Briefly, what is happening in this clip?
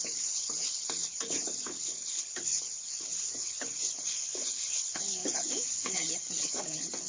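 Sliced onions, curry leaves and green chillies sizzling in hot oil in an enamel pot as a ground spice paste is stirred in with a wooden spoon, which scrapes and knocks against the pot again and again.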